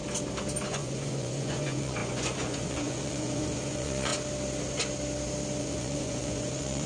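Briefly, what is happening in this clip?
Sumitomo S265 hydraulic excavator running steadily as it digs, heard from the operator's seat, its engine and hydraulic hum swelling in several stretches as the boom and bucket work. Scattered short knocks and clanks come through over it.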